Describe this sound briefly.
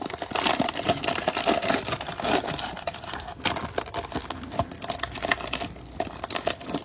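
Plastic wrapper of a Panini Chronicles trading-card hanger pack crinkling as it is torn open by hand.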